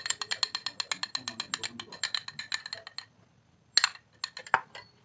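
An egg being beaten by hand in a bowl: a utensil clicking rapidly and evenly against the bowl, about nine strokes a second, stopping about three seconds in, followed by a few single clinks.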